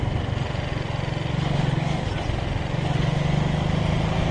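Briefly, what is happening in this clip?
Motorcycle engine running steadily as the bike is ridden at low speed, a constant low drone with no sharp revving.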